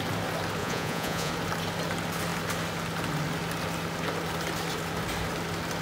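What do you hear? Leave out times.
Steady rain falling, with scattered individual drops ticking sharply on a surface. A steady low hum runs underneath.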